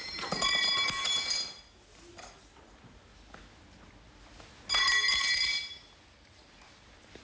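Bell-like ringing of several steady high tones, heard twice: for nearly two seconds at the start and for about a second past the middle.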